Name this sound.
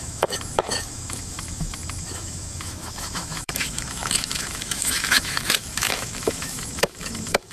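knife chopping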